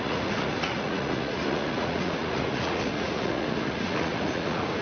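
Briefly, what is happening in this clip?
Freight train of railway tank cars rolling past at speed: a steady rumble of steel wheels on the rails, with occasional clicks as the wheels cross rail joints.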